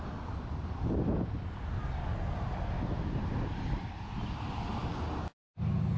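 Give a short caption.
Street traffic with wind on the microphone.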